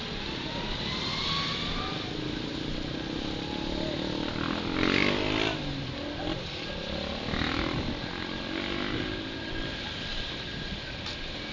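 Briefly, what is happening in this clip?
Road traffic at a busy intersection, with motorcycles and cars passing and a few short horn toots.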